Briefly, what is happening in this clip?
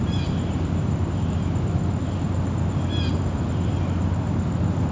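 Outdoor ambience of steady rumbling background noise.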